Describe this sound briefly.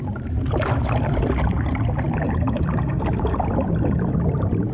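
Underwater ambience: a steady low rumble with bubbling and gurgling water and a dense crackle.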